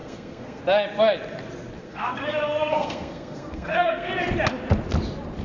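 Men shouting in bursts during a kickboxing bout, with a referee calling "Stop! Stop! Stop!" near the end. A few sharp thuds, strikes landing, come in the last second.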